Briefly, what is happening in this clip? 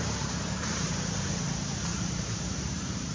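Outdoor ambience: a steady, high-pitched insect drone over a low rumble that swells and fades.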